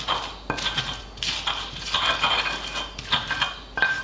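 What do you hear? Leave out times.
Stone pestle crushing and grinding chilies and shallots in a stone cobek (mortar).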